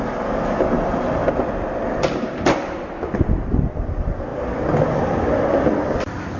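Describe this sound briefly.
Skateboard wheels rolling over a smooth concrete floor, with several sharp clacks of the board striking the concrete.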